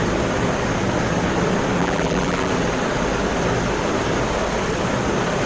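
Steady, even hiss like white noise, with no change in level or pitch.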